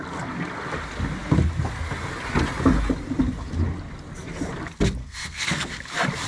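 Canoe paddle strokes in the water: the blade splashing and swirling with each uneven pull, with some wind buffeting the microphone.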